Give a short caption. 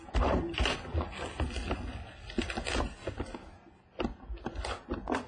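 Plastic shrink wrap crinkling and a cardboard trading-card box being handled and opened: irregular crackles, clicks and small knocks.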